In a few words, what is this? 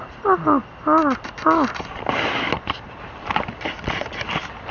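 crow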